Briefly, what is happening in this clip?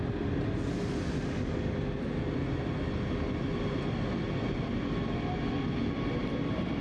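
FEX Airport Express double-deck electric train pulling out of an underground station platform. Its rolling noise is steady, and an electric drive whine rises in pitch as it speeds up.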